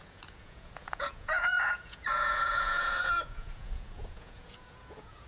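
A rooster crowing once, loud and close. A short opening phrase comes about one and a half seconds in, then after a brief break a long held note that breaks off about a second later.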